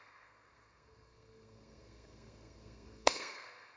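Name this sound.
rifle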